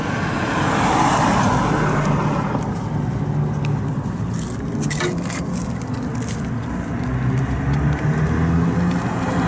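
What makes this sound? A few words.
road traffic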